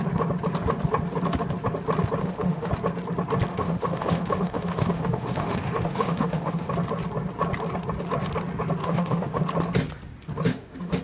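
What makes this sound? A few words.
sewing machine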